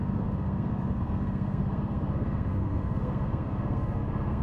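Shigaraki Kohgen Railway SKR310-series diesel railcar running along the line, heard from inside near the cab: a steady low diesel drone with rolling noise and a faint steady whine above it.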